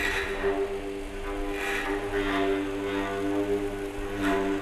Malpartida de Cáceres, Cáceres, Spain - Sound supture - Self-oscillating guitar
Fluxus Sound sculpture (self oscillating motor on acoustic guitar). MS recording (Fostex FR2 LE + AKG Blue line 91/94)